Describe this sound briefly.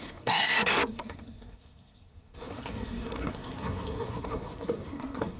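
Homemade bandsaw sawmill running, its blade cutting through a walnut log with a loud, steady sound.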